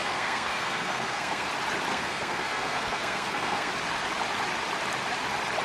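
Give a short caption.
Shallow rocky mountain brook babbling steadily, water rushing over a small cascade between boulders.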